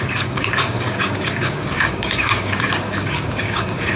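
Thick jalebi batter of flour and curd being beaten by hand in a glass bowl: irregular wet squelches and quick sticky clicks.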